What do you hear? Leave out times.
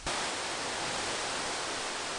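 Steady rushing of a creek cascading over a small waterfall.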